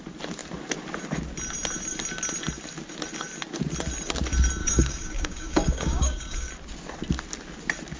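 Rigid-frame gravel bike rolling over rough ground of pine needles, sticks and crusted snow: the tyres crunch, and the frame and parts rattle and knock over the bumps.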